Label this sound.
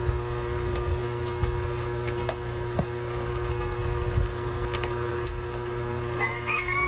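rooster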